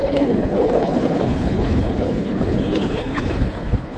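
Wind buffeting the action camera's microphone, mixed with road noise, while riding an electric bike at speed through city streets. A brief high, steady tone sounds about three seconds in.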